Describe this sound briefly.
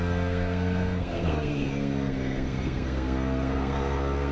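Yamaha WR155's single-cylinder four-stroke engine through a GP7 Max 4.1 aftermarket exhaust, pulling hard under full acceleration. Its pitch climbs in each gear and drops sharply at each of three upshifts, with wind rush over it.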